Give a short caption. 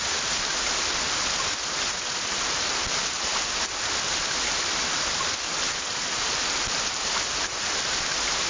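Steady rain.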